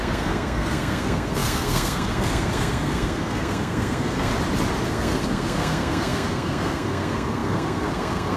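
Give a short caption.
Subway work train passing through an underground station.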